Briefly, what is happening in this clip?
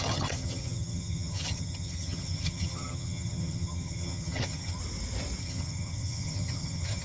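Crickets chirring steadily in a continuous high-pitched chorus.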